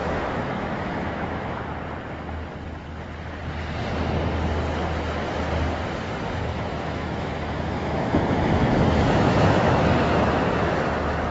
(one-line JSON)
{"title": "Ponso no Tao, Taiwan - Sound of the waves", "date": "2014-10-28 16:20:00", "description": "In the beach, Sound of the waves\nZoom H2n MS +XY", "latitude": "22.05", "longitude": "121.51", "altitude": "11", "timezone": "Asia/Taipei"}